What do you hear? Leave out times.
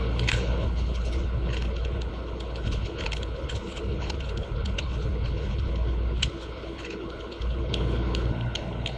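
Light clicks and taps as small wooden hexagon pieces and a stainless steel mug insert are handled and set on a workbench.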